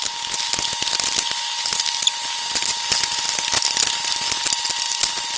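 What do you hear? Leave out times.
Small metal parts clicking and clinking: BNC connectors, nuts and washers are handled and knocked about inside a sheet-metal chassis.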